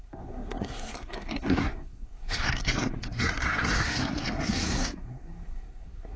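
Fir and bare branches brushing and scraping against a body-worn camera and the wearer's gear as he pushes through the trees, in three long bursts of rustling over a low steady rumble.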